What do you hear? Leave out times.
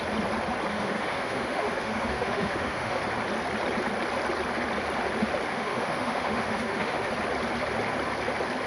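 Shallow stream of clear water rushing and gurgling over rocks and small cascades, a steady splashing flow that does not change.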